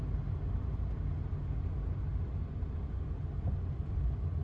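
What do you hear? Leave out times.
A taxi's engine and road rumble heard from inside the moving car, steady and low.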